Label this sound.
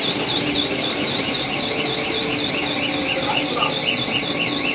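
alarm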